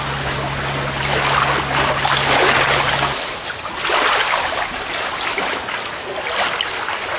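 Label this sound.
sea waves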